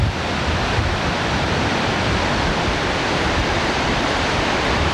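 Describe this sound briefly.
Steady roar of Niagara Falls' water plunging into the gorge, an even rushing hiss.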